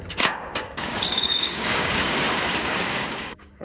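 Latch on a metal roll-up storage unit door clicking a few times. The door then rolls up with a long, loud rattling rush, a brief high squeal as it starts moving, and it stops shortly before the end.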